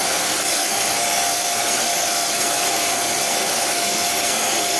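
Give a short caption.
Kärcher K5 pressure washer with a wet sandblasting kit running: a steady hiss of water and abrasive sand jetting against a metal pot, stripping oil paint and varnish, over the steady hum of the washer's motor and pump.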